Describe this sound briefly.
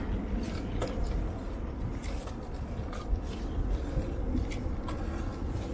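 Bicycle riding noise: wind rumbling on the microphone over a steady hum of tyres on asphalt, with scattered sharp clicks and rattles from the bike as it rolls over cracks in the pavement.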